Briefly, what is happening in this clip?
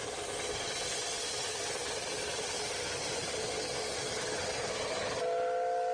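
Narrow-gauge steam locomotive whistles.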